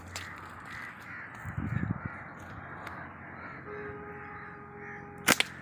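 Birds calling in the trees, with a steady held tone lasting over a second near the end, then a single loud, sharp snap: a slingshot's rubber bands released on a shot.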